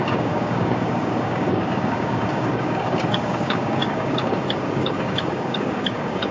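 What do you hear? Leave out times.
Steady engine and road noise heard inside a moving semi-truck's cab.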